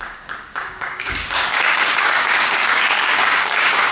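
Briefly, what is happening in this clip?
Audience applauding.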